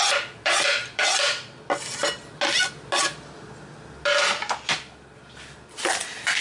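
Chopped walnuts scraped off a wooden cutting board into a ceramic salad bowl, the board rasping and knocking against the bowl's rim in a quick series of short strokes, about two a second. The strokes pause briefly around the middle, then come again with a longer scrape near the end.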